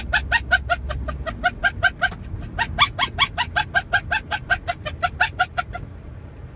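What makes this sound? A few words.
dog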